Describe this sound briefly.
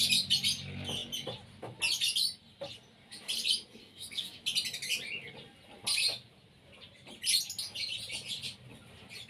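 Whistling ducks and their ducklings calling: rapid clusters of high-pitched peeps and whistles, coming again and again with short pauses between them.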